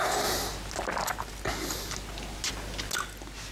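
A man sipping neat whisky with an airy slurp, then working it round his mouth with a few short lip smacks and tongue clicks as he tastes it.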